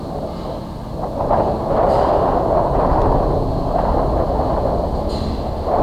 Wind in a metallic stairs structure, recorded with a contact microphone.